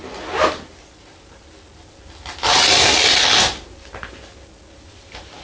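A fabric crampon bag being handled and opened: a short rustle, then a loud rasp about a second long in the middle, followed by a few light clicks.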